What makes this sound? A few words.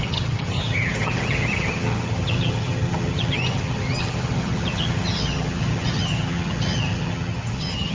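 birds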